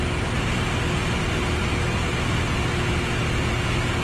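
Piper Arrow's single piston engine and propeller running steadily in cruise, heard inside the cockpit as an even drone with a low hum and a faint steady tone above it.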